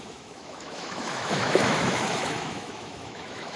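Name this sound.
waves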